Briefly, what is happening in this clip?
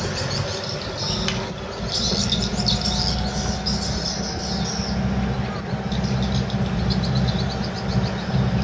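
Steady engine and road noise heard from the open rear of a moving songthaew pickup truck.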